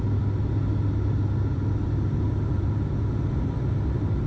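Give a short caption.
Steady drone of a turboprop airliner's engines and propellers in flight, heard inside the cabin, with a strong low hum and the landing gear lowered.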